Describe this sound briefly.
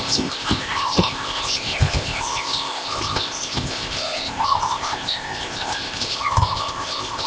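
Birds calling outdoors.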